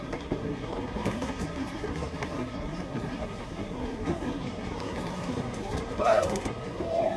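Wooden roller coaster train rolling on curving wooden track, its wheels rumbling and clattering steadily. Near the end come two brief high-pitched squeals.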